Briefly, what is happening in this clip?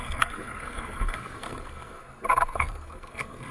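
Underwater sound heard through a camera housing: a scuba diver's regulator breathing, with rumbling, gurgling bubbles on each exhale and short louder surges here and there.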